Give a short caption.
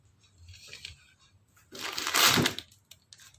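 A metal spoon clinking and scraping against a stainless steel bowl as food is scooped out, in a run of separate clinks, with a small plastic bag rustling in between.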